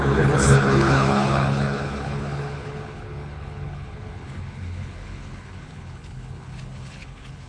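A steady engine hum, loudest at first and fading away over the following few seconds, with a few faint clicks.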